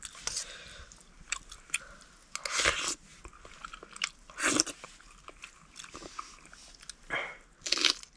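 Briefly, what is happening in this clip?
People eating noodle soup: irregular chewing and eating sounds close to the microphone.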